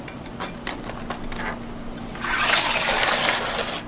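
Metal dough knives scraping across a steel candy table as hot hard candy is worked. A few light clicks and taps come first, then two long, loud scrapes in the second half.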